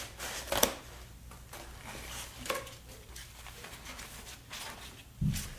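Light handling sounds as a shop towel is laid and tucked around a lawn-mower engine's exposed cylinder: cloth rustling with scattered small clicks, a sharp click about half a second in and a soft thump near the end.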